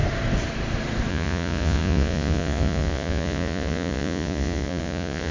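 Wind buffeting the microphone outdoors: a low, uneven rumble with no distinct events.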